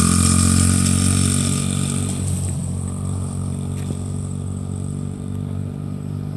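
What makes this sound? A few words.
dirt bike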